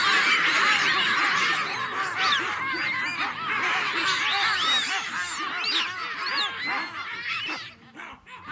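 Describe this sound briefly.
A troop of baboons barking and screaming in alarm.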